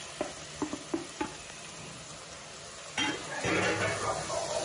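Chopped tomatoes tipped into a pan of frying onions, with four light clinks of metal against the pan in the first second and a half. From about three seconds in, a spatula scrapes and stirs through the pan as it sizzles.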